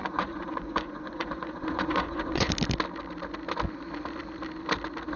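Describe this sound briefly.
Engine of the vehicle carrying the camera running steadily while driving along a road.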